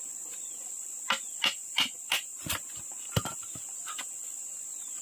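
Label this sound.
knocking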